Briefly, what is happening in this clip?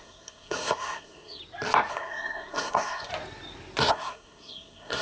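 A kitchen knife slicing a white onion into thin rings on a wooden cutting board.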